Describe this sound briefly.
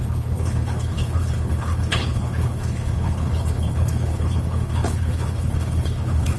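Reef aquarium's water circulation running: a steady low hum with water trickling and scattered small drips.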